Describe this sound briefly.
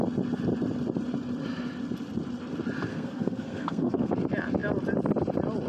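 Steady rushing, gusty noise inside a moving aerial tram cabin as it travels along its cables.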